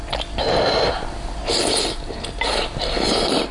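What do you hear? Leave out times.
Close-miked eating of noodles and tripe in spicy broth: repeated wet slurps and chewing, over a steady low hum.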